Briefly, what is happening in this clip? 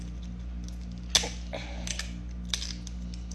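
Snow crab legs being cracked and snapped apart by hand: a few sharp shell cracks.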